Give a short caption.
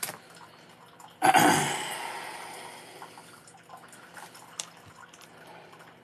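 Coffee maker brewing: faint dripping and ticking.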